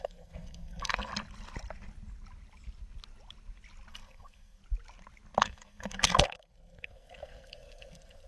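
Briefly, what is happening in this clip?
Underwater sound picked up by a camera in its waterproof housing over a coral reef: a steady low hiss with scattered faint crackling clicks.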